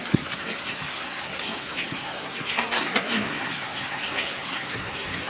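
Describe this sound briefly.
Steady rain falling, with many small scattered drips and taps.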